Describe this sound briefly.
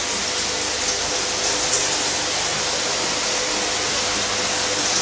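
Aquarium pump and filter running: a steady rush of moving, splashing water over a low, even motor hum.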